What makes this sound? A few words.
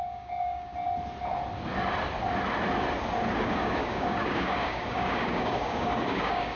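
level crossing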